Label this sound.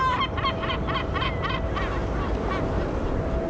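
bird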